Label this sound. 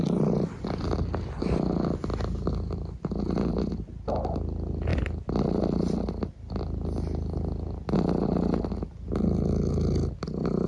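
cat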